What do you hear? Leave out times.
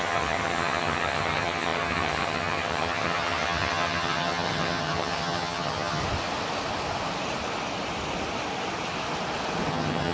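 Steady rush of river water pouring over a low, sloping concrete weir.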